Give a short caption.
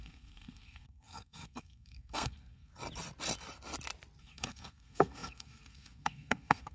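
Kitchen knife cutting up a raw chicken on a wooden cutting board: the blade scrapes and saws through skin and joints, with irregular sharp knocks against the board, two of them louder than the rest.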